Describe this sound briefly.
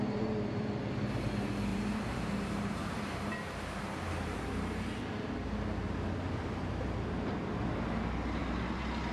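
Steady rumble of vehicle traffic, with no clear pauses or separate events.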